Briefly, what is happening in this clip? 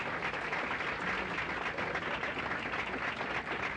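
Audience applauding: many people clapping in a dense, steady wash.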